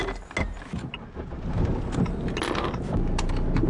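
A series of sharp clicks and knocks, the loudest about half a second in, over a low steady rumble that grows louder about three seconds in.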